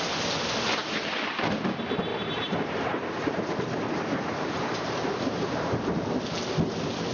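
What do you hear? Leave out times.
Torrential thunderstorm rain pouring down steadily, a flash-flood downpour.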